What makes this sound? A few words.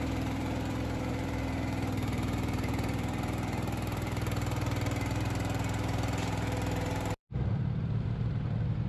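engine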